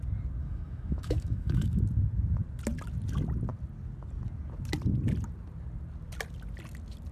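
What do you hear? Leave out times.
Water sloshing against a dock.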